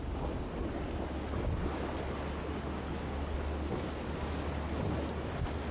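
Rushing whitewater of a river rapid, with wind buffeting the microphone. A few short thumps stand out in the second half.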